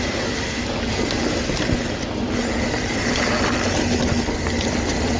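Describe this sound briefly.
Mountain bike being ridden on a trail: a steady rumble and rattle with scattered sharp clicks.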